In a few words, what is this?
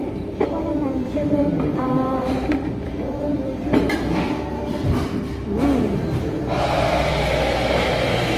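machine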